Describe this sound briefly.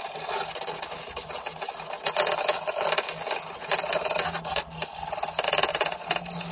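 Small stiff brush scrubbing an Amstrad CPC464 circuit board soaked in isopropyl alcohol: a scratchy rasping of bristles in quick, uneven strokes with brief pauses.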